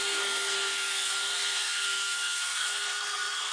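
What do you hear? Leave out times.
Angle grinder running steadily with a foam-backed sanding pad pressed against cast epoxy resin, giving a steady whine over the hiss of the pad rubbing the surface.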